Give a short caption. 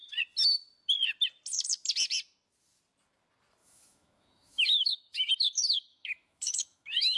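A male Siberian rubythroat sings loudly in a series of varied phrases.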